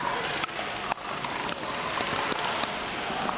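Sharp pops of pickleball paddles hitting plastic balls, scattered irregularly across several courts in play, over a steady background din in a large gym hall.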